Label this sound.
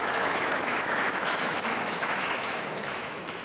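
applause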